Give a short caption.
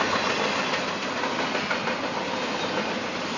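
Freight cars of a passing train rolling by close to the track: steel wheels clacking in a steady rhythm over the rail joints, with the rumble and rattle of the cars.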